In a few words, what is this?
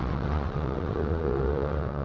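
wind noise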